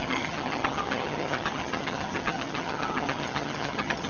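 Hitachi up escalator running, a steady mechanical rumble with rapid light clicking and clattering from the moving steps, heard while riding it to the top landing.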